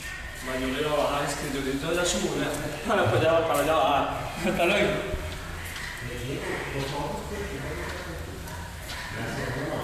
Cra., Medellín, Belén, Medellín, Antioquia, Colombia - Convesaciones inseperadas
Este pasillo misterioso se encuentra mojado porque está cerca a una piscina, de allí se pueden
analizar las pisadas de aquellos que han osado en adentrarse en el recóndito y frío pasillo a las
4:00 pm
Valle de Aburrá, Antioquia, Colombia, 4 September 2022, 16:50